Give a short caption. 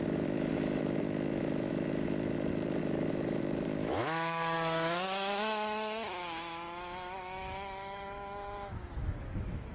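A small, high-revving engine.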